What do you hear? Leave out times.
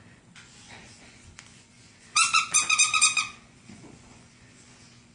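Squeaky dog toy being squeezed: two short high squeaks.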